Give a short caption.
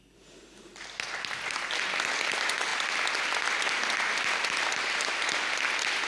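Audience applauding: after a brief hush.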